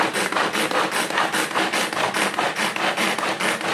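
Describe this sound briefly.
Pull-string manual food chopper being yanked over and over, its blades whirring through onion and green chillies in quick, even rasping strokes. A few light clicks of the lid being handled come first.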